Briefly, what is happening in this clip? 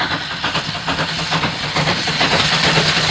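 SECR C class 0-6-0 steam locomotive No. 592 approaching, its steam exhaust growing steadily louder.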